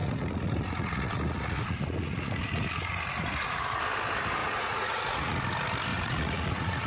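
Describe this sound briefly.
Zetor tractor's diesel engine running steadily while towing a finger-wheel hay rake.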